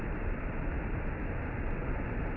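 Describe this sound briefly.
Iguazu Falls: the steady, heavy rush of a huge volume of water pouring over the brink, deep and unbroken.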